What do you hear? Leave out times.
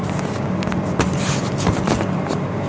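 Scattered light clicks, rustles and scrapes of handling.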